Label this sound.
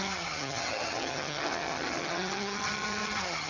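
chainsaw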